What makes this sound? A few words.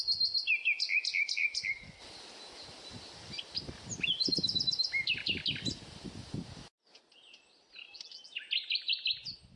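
birds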